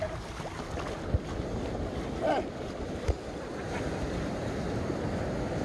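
Small waves washing onto a sandy beach, with wind buffeting the microphone in low thumps. A distant voice or two cuts through briefly.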